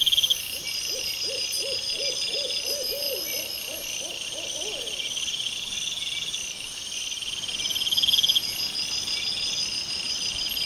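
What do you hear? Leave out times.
Night insects, crickets, chirring steadily in woodland.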